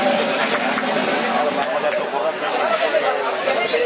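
Crowd of spectators talking and calling out over one another: a steady babble of many voices.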